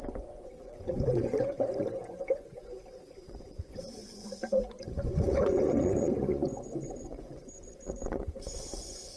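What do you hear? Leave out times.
Muffled underwater noise recorded by a submerged camera.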